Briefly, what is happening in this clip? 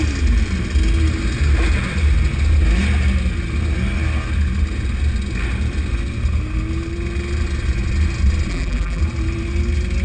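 Several motorcycles, a dirt bike and sport bikes, riding slowly together in a group, engines running with a heavy low rumble. Now and then an engine revs with a rising pitch.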